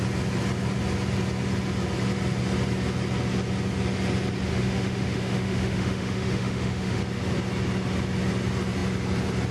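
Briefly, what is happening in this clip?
Light aircraft engine and propeller droning steadily in cruise flight, heard from inside the cabin of an E-Racer canard kitplane.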